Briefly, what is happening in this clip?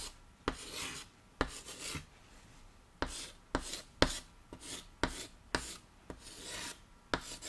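A pen scratching on paper in short, irregular strokes, as in handwriting, picked up close on the microphone, with a few brief pauses.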